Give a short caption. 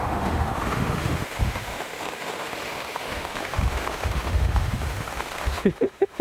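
Steady hiss of light rain falling, with gusts of wind rumbling on the microphone off and on.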